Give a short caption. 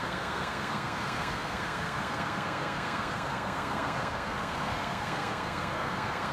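Combine harvester working through standing corn: steady engine and threshing machinery noise, heavy in the low end.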